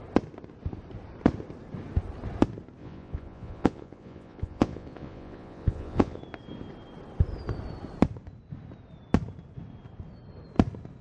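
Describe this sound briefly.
Aerial firework shells bursting in a running series of sharp bangs.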